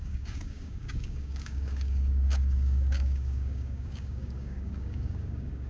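Footsteps on stone paving, roughly two a second, over a low rumble that swells about two seconds in and eases off again.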